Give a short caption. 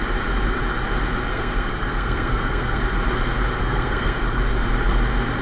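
Motorcycle cruising at a steady speed: continuous wind rush on the bike-mounted camera's microphone over a low engine drone.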